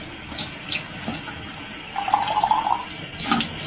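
Water running from a Tyent ACE-11 water ionizer's spout and splashing into a glass as it dispenses alkaline drinking water. The splashing grows louder and more gurgling about halfway through, with a couple of light clicks.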